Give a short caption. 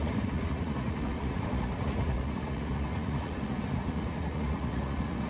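Two passenger trains running side by side on parallel tracks: a steady, loud rumble of wheels on rails and rolling coaches, with no let-up.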